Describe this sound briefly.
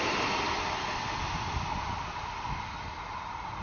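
A coupled Cologne Stadtbahn light-rail train passing by on its rails.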